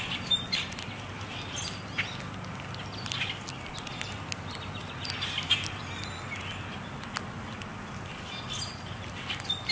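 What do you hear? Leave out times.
A feeding flock of grackles giving short, scattered squeaky calls and chirps, with a few sharp clicks and a steady low hum underneath.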